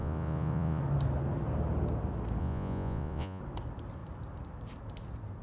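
Water pushed by a pressurized garden sprayer through a Suzuki DF6 outboard's flush port, splashing and dripping out of the lower unit's pickup screen and the telltale. It fades about three seconds in, leaving scattered small clicks of handling.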